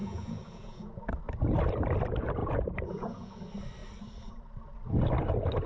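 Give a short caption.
A scuba diver breathing through a regulator underwater: a short hissing inhalation.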